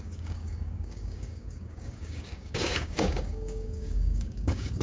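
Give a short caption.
Household refrigerator door being opened.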